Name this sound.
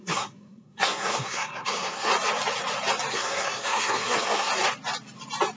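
gown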